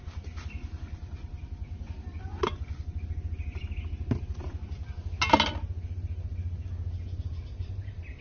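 A metal garden trowel knocking and scraping against a metal bucket as potting soil is tipped out, with a few sharp knocks and the loudest clank about five and a half seconds in, over a steady low hum.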